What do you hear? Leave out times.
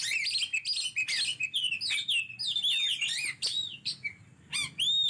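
Greater green leafbird (cucak ijo) and oriental magpie-robin (kacer) singing back and forth: long runs of fast, sweeping whistled and chattering notes, broken by short pauses a few times.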